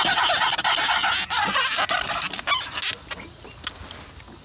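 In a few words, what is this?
boat handling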